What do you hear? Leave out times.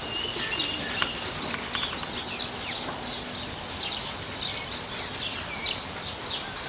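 A puppy and a Belgian Shepherd dog playing: faint scuffling and rustling.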